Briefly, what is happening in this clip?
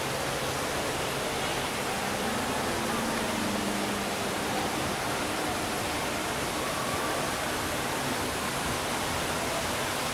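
Steady, even rushing hiss of water from the Cloud Forest dome's indoor waterfall and fog-misting nozzles.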